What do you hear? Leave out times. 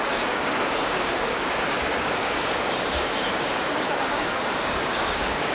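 Steady outdoor ambient noise, an even rushing hiss, with a few faint short high chirps scattered through it.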